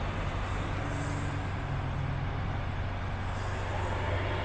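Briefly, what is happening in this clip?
Volvo FH 500's 13-litre six-cylinder diesel idling steadily, heard from inside the cab as an even low hum.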